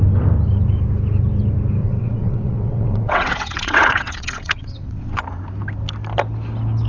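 Wet groundbait squelching and rustling as hands squeeze and pack it in a plastic bucket, a burst of about a second and a half, followed by a few sharp clicks.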